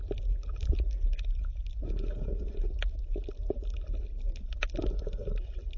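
Shallow stream water splashing and gurgling, with many small quick splashes over a steady low rumble.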